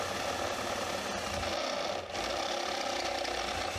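Handheld power drill running a step drill bit through a sheet-metal panel, steadily enlarging an eighth-inch pilot hole, easing off briefly about two seconds in.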